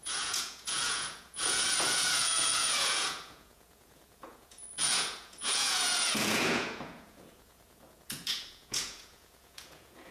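Cordless drill run against a wall in bursts with a high motor whine: two short bursts, a run of nearly two seconds, two more bursts with the motor spinning down at the end of the second, then a few quick taps of the trigger near the end.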